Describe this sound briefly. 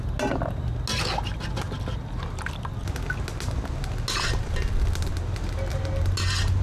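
A wire skimmer scooping blanched bell pepper pieces out of a wok of hot water and tipping them onto a metal plate. It makes about six short scraping, rattling sounds spread across the stretch.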